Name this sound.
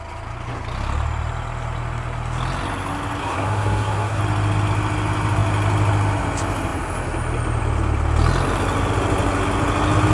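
tractor engine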